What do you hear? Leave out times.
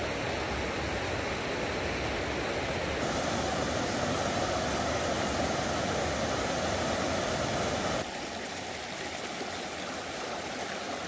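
Mountain creek rushing over rocks, a steady rush of water.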